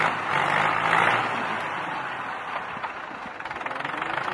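Farm tractor engine running under load, pulsing loudly about twice a second for the first second or so, then easing to a quieter, steadier run.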